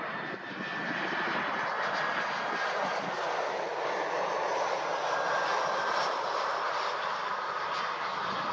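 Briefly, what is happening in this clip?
Jet engines of an Airbus A320-214, its CFM56-5B turbofans, as the airliner flies past on final approach to land: loud, dense engine noise with a high whine that slowly drops in pitch as it passes.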